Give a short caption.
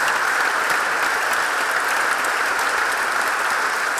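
Audience applauding, a dense, steady sound of many hands clapping.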